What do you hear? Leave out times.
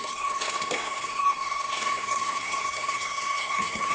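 Road bike drivetrain turned by hand on a stand: the chain runs over the chainring and through the SRAM eTap AXS rear derailleur's oversized pulley cage, with a few sharp ratchet-like clicks.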